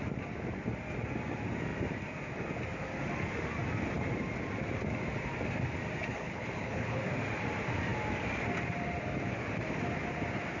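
A vehicle engine running steadily as it drives slowly over a rough, rocky mountain track, mixed with the rush of a fast white-water river alongside.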